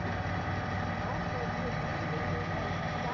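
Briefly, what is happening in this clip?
Radio-controlled model truck's sound module playing a diesel truck engine idling, a steady low hum throughout.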